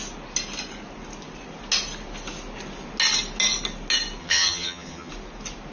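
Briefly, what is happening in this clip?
Spoon and fork clinking and scraping against a metal bowl and plates while eating.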